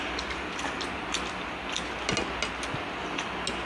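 Forks clicking and scraping against a plate of instant noodles during eating: scattered short clicks, a small cluster of louder ones a little past two seconds in, over a steady low background hum.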